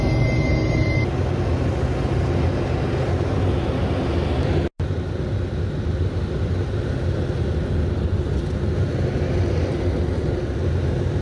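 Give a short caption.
Steady low drone of a firefighting airplane's engine and airflow, heard from on board, broken by two brief dropouts.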